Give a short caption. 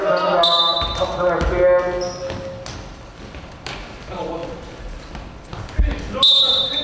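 A basketball bouncing and being dribbled on a hardwood court during play, with players' voices calling out over it.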